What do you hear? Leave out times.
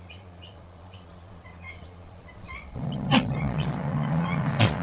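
Small birds chirping over a steady low engine hum.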